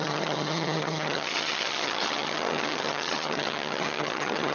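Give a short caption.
Jet-drive outboard motor pushing a boat at steady high speed, an even drone that holds one pitch.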